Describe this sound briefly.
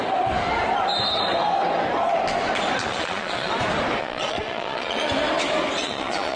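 A basketball being dribbled on a hardwood gym floor, its bounces echoing in the hall, with crowd voices going on throughout.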